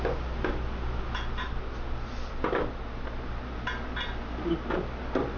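Scattered metallic clinks and knocks, a dozen or so, some ringing briefly, over a steady low hum: hard objects such as tools or metal parts being handled.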